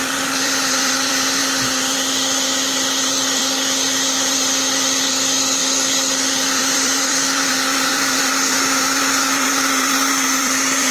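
Black & Decker heat gun running steadily on its high setting: the rush of its blower with a steady motor hum.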